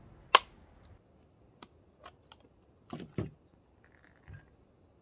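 A knife striking a husked coconut's shell once, a sharp crack, as the top is cracked open around its circumference. It is followed by a few lighter clicks and knocks.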